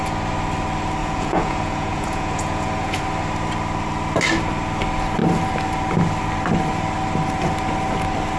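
Wooden spoon stirring soup in a metal pot, knocking against the pot a handful of times, the loudest knock about four and a half seconds in. A steady low hum runs underneath.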